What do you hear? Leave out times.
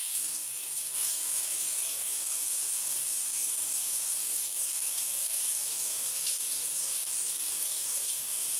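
Shower turned on.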